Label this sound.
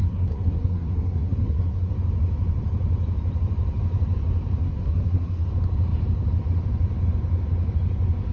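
train horn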